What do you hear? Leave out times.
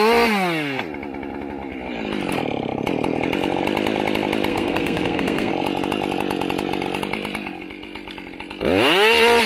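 Two-stroke chainsaw revving up and down over and over.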